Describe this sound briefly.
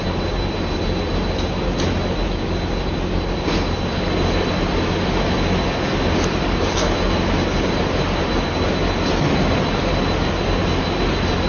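Cable extruder line running.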